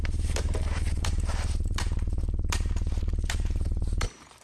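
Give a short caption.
A small cylindrical device lying on concrete gives out a loud, steady low buzzing drone while it is hit repeatedly with a hammer.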